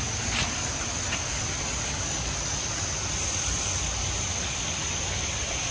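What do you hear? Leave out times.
Steady high-pitched insect drone over a low, steady rumble.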